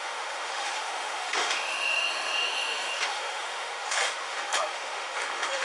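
An ambulance stretcher being loaded into the back of an ambulance. A sharp clack is followed by a steady high tone for about a second and a half, which ends in another clack, and then a few lighter knocks.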